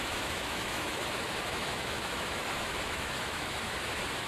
at the small river dam of the Dhünn.
Water floating down an artifical concrete halfpipe.
soundmap d - social ambiences - and topographic foeld recordings